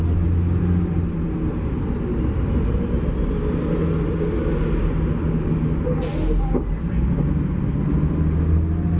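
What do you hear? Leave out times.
Cummins C Gas Plus 8.3-litre natural-gas engine of a Neoplan AN440LF transit bus, heard from inside the cabin, running under load with its tone rising and dropping as the Allison five-speed automatic shifts.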